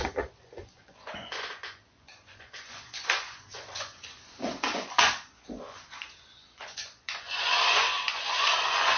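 Several seconds of scattered light clicks and knocks, then, from about seven seconds in, the steady whir of a cheap toy radio-controlled car's small electric motor and plastic gears as it drives across a hard floor.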